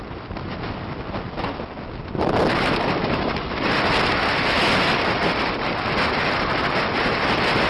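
Wind buffeting the microphone on an open boat, a steady rushing noise that gets much louder in a gust about two seconds in.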